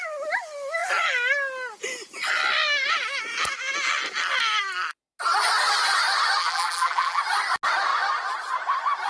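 A young man laughing hard in high, wavering peals. After a short break, a loud, rough, drawn-out yell held for several seconds.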